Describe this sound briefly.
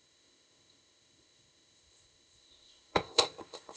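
A few separate sharp clicks and short clattering bursts of small objects being handled in a quiet room.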